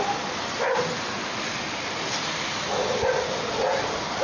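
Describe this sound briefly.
A dog barking in three runs of short, sharp barks over a steady background noise.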